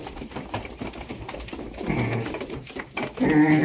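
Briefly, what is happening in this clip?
Animals calling in a stable.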